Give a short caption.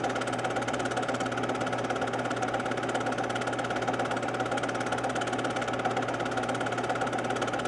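Film projector running with a steady mechanical whir and hum; the home-movie film itself carries no sound.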